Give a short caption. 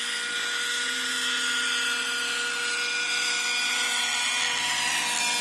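Raptor 50 RC model helicopter in flight, its nitro glow engine and rotor running at a steady high pitch, the sound swirling slowly up and down in tone as the helicopter moves about the sky.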